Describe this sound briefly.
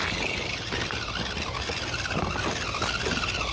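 1/10-scale RGT Jeep Rubicon RC rock crawler working over loose rocks: a high, wavering whine from its electric motor and gearbox, with scattered small clicks and knocks of tyres and chassis against stone.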